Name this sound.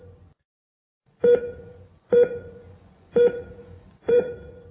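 patient monitor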